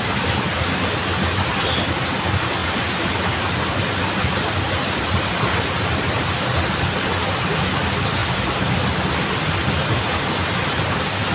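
Steady rushing of water flowing along a small ditch.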